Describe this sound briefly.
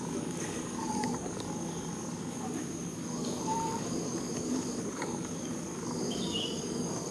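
Outdoor ambience: a steady high insect drone.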